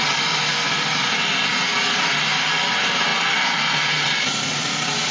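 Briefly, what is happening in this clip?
A turning gouge cutting the outside of a large monkey puzzle tree blank spinning on a wood lathe: a steady rushing hiss of wood being shaved off. The hiss breaks off briefly several times as the tool is lifted.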